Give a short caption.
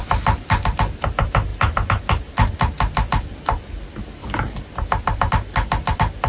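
Plastic keyboard stabilizers on a bare keyboard plate being pressed repeatedly by hand.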